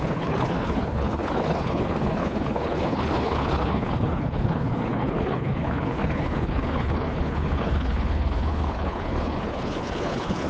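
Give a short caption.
Automatic car wash machinery working over the car, heard from inside its cabin: a loud, steady rumble and rush of rotating brushes and water on the body.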